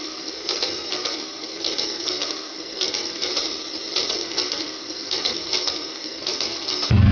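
Small battery-powered toy train running along its track, giving a light, rhythmic, high-pitched clicking. About seven seconds in, a loud, low, steady train sound cuts in suddenly.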